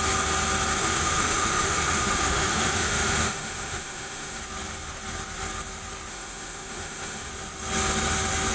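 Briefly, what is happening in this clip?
Sawmill band saw running and ripping durian wood planks, a steady machine hum with a higher cutting hiss.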